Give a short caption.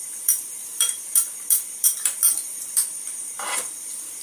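Metal spoons clinking and scraping against small glass bowls of vermicelli pudding. The sharp clinks come in two quick runs, with a softer, longer sound between them.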